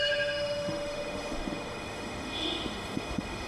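A bell struck once, ringing out and fading over about two seconds. A fainter ring follows about two and a half seconds in, then two small knocks near the end.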